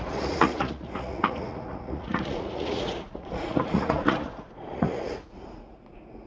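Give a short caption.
Handling noise as a person stands up and unfolds a large knitted blanket: soft, irregular rustling of the fabric with a few light knocks.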